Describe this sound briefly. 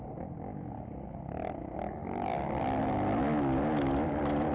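Onboard motocross bike engine running hard, its pitch rising and falling as the rider accelerates and backs off.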